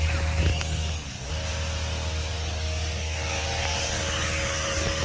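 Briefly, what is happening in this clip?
Small gasoline engine of yard equipment running steadily.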